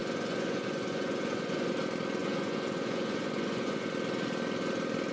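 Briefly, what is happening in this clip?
Small engine of borehole-drilling equipment running steadily at a constant speed, a continuous hum of several steady tones.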